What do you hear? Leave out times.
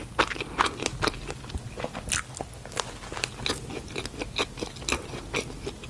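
Close-miked biting and chewing of an iced Krispy Kreme donut: many small, irregular mouth clicks and crackles as the soft dough and icing are bitten and chewed.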